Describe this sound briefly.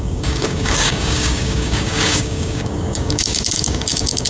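Gloved hands unscrewing and handling a car's spin-on oil filter.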